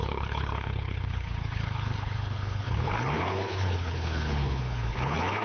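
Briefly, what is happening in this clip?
Ford Mustang 2.3 EcoBoost turbocharged four-cylinder revved in repeated short throttle blips through a Fi Exhaust valvetronic catback with a 200-cell sport cat downpipe, each rev rising sharply and falling back more slowly.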